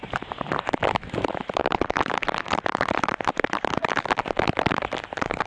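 Rain: a dense, irregular crackle of drops striking close to the microphone.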